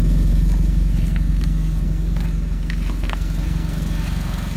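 2016 Jeep Renegade's 2.4-litre four-cylinder engine idling steadily through an aftermarket exhaust, a low even idle that grows gradually fainter. A few faint light clicks sound over it in the middle.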